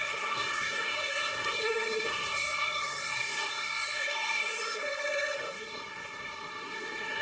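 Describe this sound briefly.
Two-tone sirens of German fire-brigade emergency vehicles on call, alternating steadily between a high and a low note, with more than one siren sounding out of step at once.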